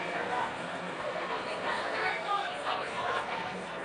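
Crowd chatter in a large indoor hall: many overlapping voices at a steady level, with no single clear speaker.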